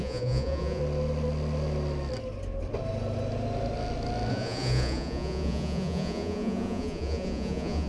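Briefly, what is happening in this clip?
Audi Sport Quattro S1's turbocharged five-cylinder engine, heard from inside the cabin, driven hard, its note climbing and dropping again and again through gear changes.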